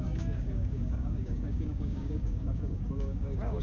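A steady low rumble with faint voices talking in the background.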